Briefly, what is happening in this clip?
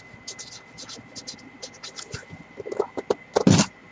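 Felt-tip marker writing a name on paper: a long run of short, faint, scratchy strokes.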